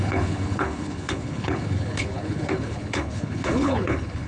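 Butcher's cleaver chopping mutton in steady, even strokes, about two a second.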